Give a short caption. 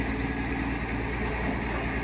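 Daewoo Solar 200W wheeled excavator's diesel engine running steadily under working load as the machine digs, swings and dumps soil with its bucket.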